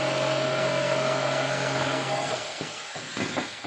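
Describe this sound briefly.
Corded electric jigsaw cutting through a board.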